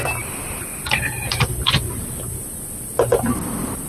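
A few faint, scattered clicks and keystrokes on a computer keyboard and mouse as text is copied and pasted in a code editor, some single and one quick double tap a little over two and a half seconds in.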